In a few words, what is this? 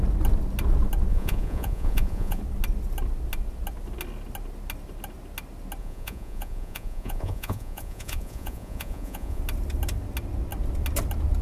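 turn signal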